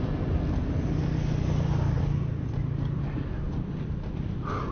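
A motor vehicle's engine passing close by on the road, strongest in the first couple of seconds and then fading, over a steady low rumble of wind and road noise.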